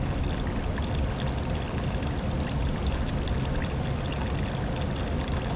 Lithuania, Utena, near the dam
some waterstream falling down near the dams waterfall roaring
1 March 2011, 16:05